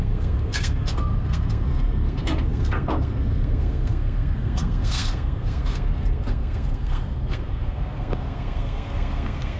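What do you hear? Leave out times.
A truck engine idling steadily, with scattered knocks and clatters from straps and rigging being handled.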